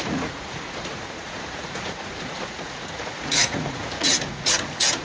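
Socket ratchet working a 12 mm bolt loose: a short burst of clicks at the start, a low hiss for a few seconds, then short runs of ratchet clicking about two or three times a second from about three and a half seconds in.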